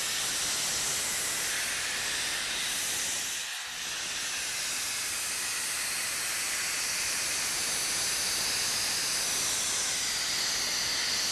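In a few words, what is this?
steam engine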